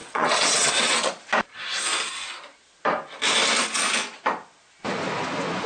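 Hand-held scraper rasping across a dresser top in a series of short strokes, then stopping about four and a half seconds in; the scraping is not taking the finish off.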